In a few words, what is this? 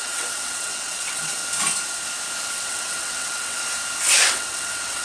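hiss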